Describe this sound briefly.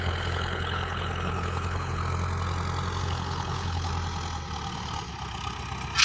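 Iseki 7020A tractor's diesel engine running steadily as it pulls a disc harrow.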